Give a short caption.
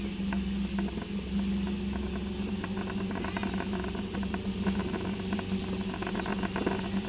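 Scooter engine running steadily while riding.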